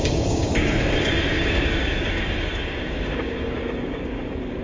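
Low steady rumble of room noise, with a faint hiss that comes in about half a second in and cuts off sharply near the end.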